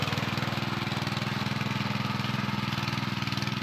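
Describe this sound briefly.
Engine of a Zimbru 6559 7-horsepower walk-behind tiller running steadily under load as it pulls through heavy alfalfa-field soil while ploughing.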